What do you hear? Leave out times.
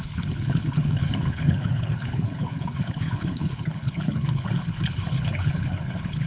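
Underwater sound of scuba breathing: the regulator and exhaled bubbles gurgling and rushing, swelling and fading in long surges.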